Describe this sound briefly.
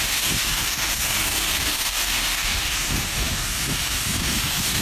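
Steady hiss of falling rain, with irregular low gusts of wind rumbling on the microphone.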